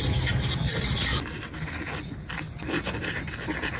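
A chisel blade shaving a small wooden wedge held in a vise: dry scraping strokes for about two seconds, then quieter rubbing with a single sharp click about two and a half seconds in.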